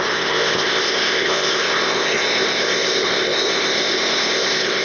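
An aircraft turbine running steadily: an even hiss with faint steady whine tones, and one light click about three seconds in.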